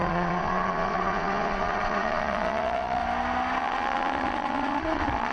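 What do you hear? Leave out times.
Motorcycle engine running hard on track.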